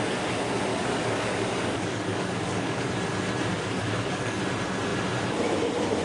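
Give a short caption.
Grape sorting line machinery at a winery running: the sorting table and conveyor give a steady, dense mechanical clatter.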